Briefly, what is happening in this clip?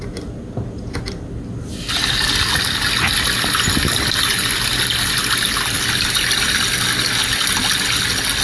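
Small loudspeaker driven by an ESP32 sound board playing back a recording of steadily trickling water.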